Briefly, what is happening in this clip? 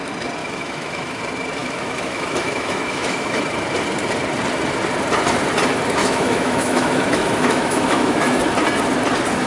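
Class 31 diesel locomotive with its English Electric V12 engine, hauling coaches past.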